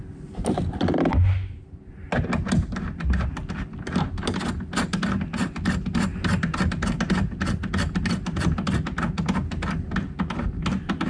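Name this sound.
ratchet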